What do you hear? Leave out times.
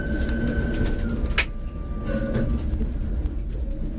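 Tram running through the street, heard from on board: the electric drive whines and rises in pitch as the tram gathers speed, and the wheels click over rail joints and points.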